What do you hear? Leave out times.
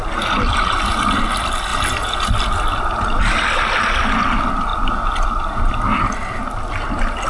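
Seawater lapping and gurgling against a kayak hull.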